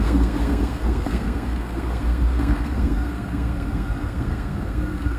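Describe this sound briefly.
Off-road vehicle engine running steadily at low speed with a low rumble, jostled along a rough dirt trail.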